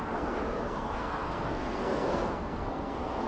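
Steady, loud rush of ride noise from a camera on a moving e-mountain bike: wind on the microphone and rumble, with traffic running on the road alongside.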